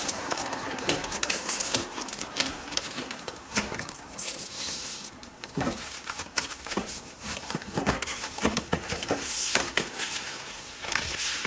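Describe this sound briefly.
Keys jangling on a ring and a metal cluster mailbox being unlocked and handled, with irregular clicks, rattles and scrapes.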